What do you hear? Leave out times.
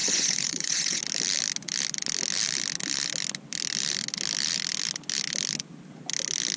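Fishing reel being cranked fast to bring in a hooked fish, its gears giving a steady ratcheting whir that stops briefly several times as the cranking pauses.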